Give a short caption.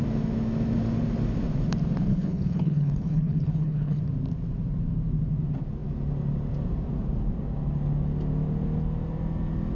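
Car engine heard from inside the cabin at speed on a race track.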